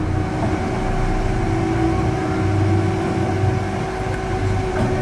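Car engine running at idle, a steady hum with a low rumble.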